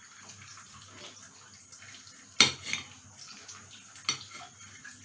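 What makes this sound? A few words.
knife on bowl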